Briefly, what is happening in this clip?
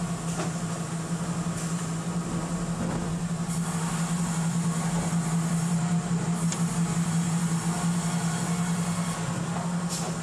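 Sawmill log-handling machinery running: a steady low hum with a few scattered knocks and clanks.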